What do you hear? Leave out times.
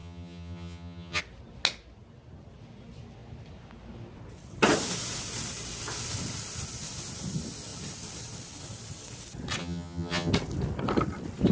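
Steak laid on a hot gas grill's grates, sizzling.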